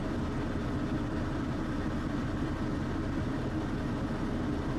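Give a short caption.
Steady low hum and rumble of a Tosaden streetcar, heard from inside the car, even throughout with no squeals or clicks.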